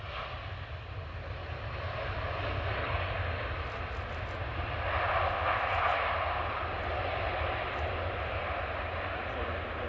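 Jet engines of a Boeing 757-300 running as the airliner rolls along the runway. The steady rush swells to its loudest about five and a half seconds in, over a constant low rumble.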